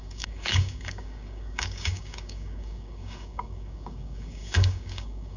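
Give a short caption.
Chef's knife chopping leafy greens and garlic cloves on a cutting board: sharp, irregular knocks of the blade on the board.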